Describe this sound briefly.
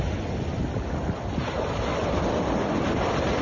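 Ocean surf breaking and washing up the beach, a steady rush of water that swells and eases, with wind buffeting the microphone.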